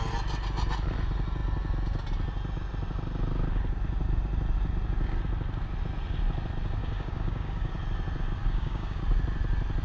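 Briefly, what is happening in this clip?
Motocross dirt bike engines running at road speed under a steady rush of wind noise.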